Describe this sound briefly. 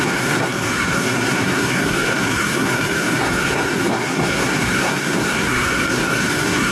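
Electric noodle-dough mixer running steadily, its paddle churning flour into crumbly dough. A steady motor hum and whine, with a few light clicks.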